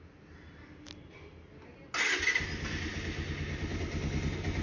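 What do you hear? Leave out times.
Bajaj Pulsar 125 DTS-i single-cylinder engine running.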